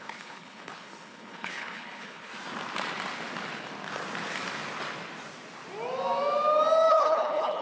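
Hockey skates scraping on the ice and a few sharp knocks of stick and puck as a skater carries the puck in on the goalie. About five and a half seconds in comes the loudest sound, a drawn-out pitched tone that rises and is then held for about a second.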